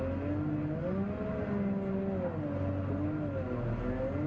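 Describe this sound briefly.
Cat 950M wheel loader's diesel engine, heard from inside the cab, its speed rising and falling again and again as the loader works.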